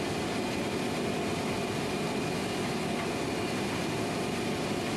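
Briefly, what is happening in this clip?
A steady, unchanging engine drone: a constant rushing noise with a few held tones running through it.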